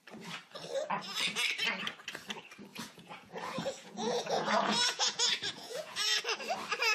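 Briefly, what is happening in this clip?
A baby laughing hard in repeated bouts of quick, breathy laughs, with short pauses between them.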